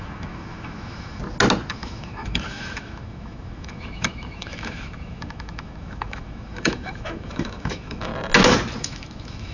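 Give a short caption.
Plastic retaining clips of the lower headlight trim on a Ram 2500 snapping loose as the trim is pried off with a plastic pry tool.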